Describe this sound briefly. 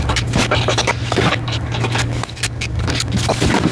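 Irregular metallic clicks, clanks and scrapes from an engine hoist lifting an engine and transmission out of a car's engine bay, over a steady low hum.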